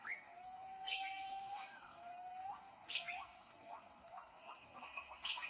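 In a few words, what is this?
insects and birds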